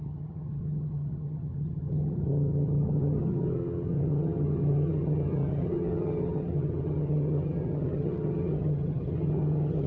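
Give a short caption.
2019 Ford Mustang GT's 5.0-litre V8 under hard acceleration, heard from inside the cabin.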